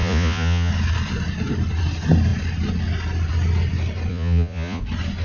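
Inside a moving car's cabin in heavy rain: a steady low drone of engine and tyres under a constant hiss of rain and wet road. There is a short knock about two seconds in.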